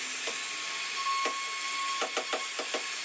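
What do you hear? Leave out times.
CNC router's HQD spindle running at high speed while its bit carves a relief pattern into a wooden panel: a steady high hiss with a faint whine that comes and goes.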